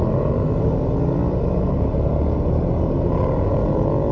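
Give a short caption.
Several motorcycle engines accelerating hard through the gears, their pitch climbing again and again and overlapping.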